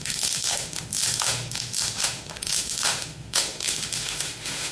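Protective wrapping being peeled and crinkled off a new smartphone: a run of irregular crinkling and crackling.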